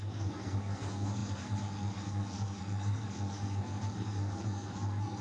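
A steady machine hum with a whirring hiss, switching on suddenly just after the start.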